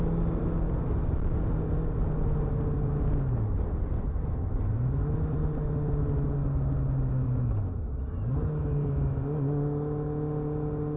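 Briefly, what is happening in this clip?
Motorcycle engine running under way, its note mostly held steady but dropping and picking up again several times as the throttle is eased off and reopened.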